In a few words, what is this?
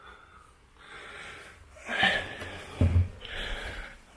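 breathing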